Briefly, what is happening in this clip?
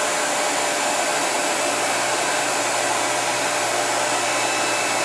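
Electric motor and hydraulic pump of a 5-ton electric log splitter running steadily under load as the ram drives a log against the wedge.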